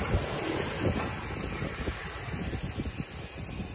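Self-inflating life raft's compressed-gas cylinder hissing steadily as the raft fills with gas.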